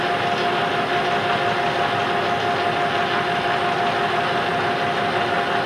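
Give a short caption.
Metal lathe running, its spindle spinning a 4-inch ductile iron bar, with a steady whine from the drive.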